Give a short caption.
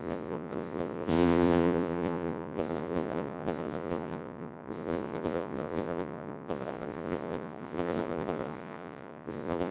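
Many fireworks going off at once.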